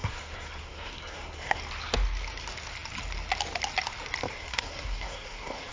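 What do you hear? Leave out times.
Backgammon checkers and dice clicking and clattering on a wooden board: scattered clusters of light taps.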